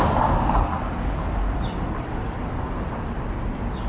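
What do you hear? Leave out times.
City street traffic: cars passing on the road, over a low steady rumble.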